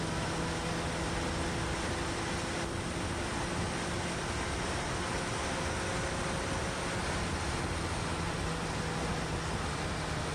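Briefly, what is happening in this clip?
BMW K1100LT's inline four-cylinder engine running.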